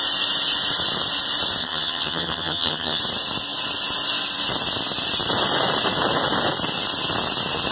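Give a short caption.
ESAB Crossbow HD CNC plasma torch cutting steel plate: the loud, steady hiss of the plasma arc.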